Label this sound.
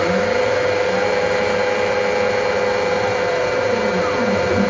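CNC router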